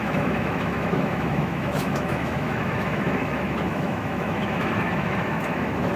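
Steady running noise heard inside a TGV high-speed train's passenger car at speed: an even rumble and rush, with a few faint ticks about one and a half seconds in and near the end.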